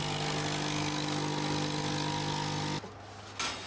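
Electric milk frother running with a steady whirring hum that stops abruptly about three seconds in. A single sharp knock follows near the end.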